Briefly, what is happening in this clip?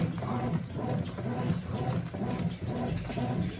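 Consul CWS12 12 kg washing machine agitating a load of jeans in water during a pre-wash.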